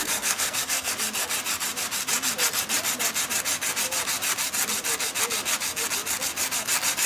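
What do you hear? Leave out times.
Rough agate stone rubbed by hand on coarse 100-grit sandpaper, steady rapid back-and-forth scraping strokes. This is the first coarse grinding stage, flattening the top face of the stone.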